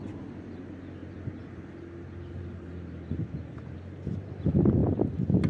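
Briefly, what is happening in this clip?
A car passing by.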